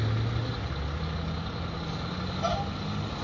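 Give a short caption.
Trucks and cars driving past one after another, their engines pulling away with pitch that rises and steps up through the gears.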